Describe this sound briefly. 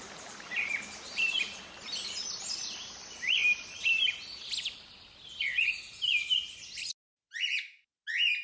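Budgerigar chirping in short, scattered calls.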